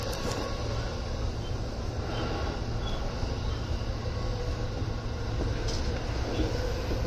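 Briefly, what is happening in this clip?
Running noise inside a Keihin-Tohoku Line E233 series electric train as it brakes into a station: a steady rumble of wheels on rail, with the motor whine falling in pitch as the train slows.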